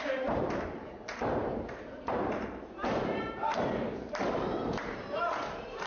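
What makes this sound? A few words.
wrestling ring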